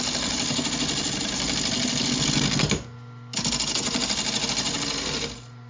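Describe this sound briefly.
A gouge cutting an out-of-round bowl blank spinning on a JET wood lathe.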